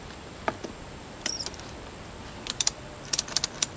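A tie-down strap being handled and fastened around a beehive: a few scattered light clicks, then a quick run of clicks and rattles near the end.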